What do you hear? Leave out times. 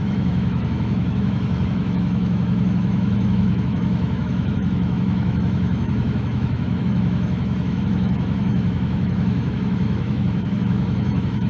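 A steady, low machine hum that runs on without change.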